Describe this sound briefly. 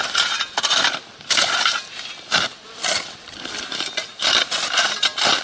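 Irregular crunching and scraping of long-handled hand tools working gravelly roadside soil, many short crunches and clicks in an uneven rhythm.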